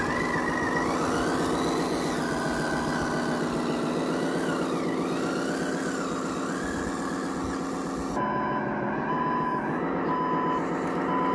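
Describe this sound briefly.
Sound unit of a radio-controlled model Kamaz dump truck playing a simulated diesel engine note that rises and falls with the throttle.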